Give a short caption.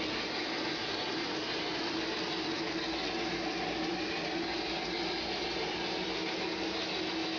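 Lionel O-gauge model trains running on three-rail track: a steady whir and rumble of the locomotives' motors and wheels, with a constant hum.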